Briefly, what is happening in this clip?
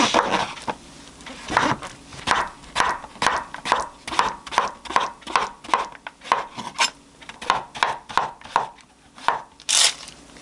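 A chef's knife chopping king oyster mushrooms on a wooden cutting board.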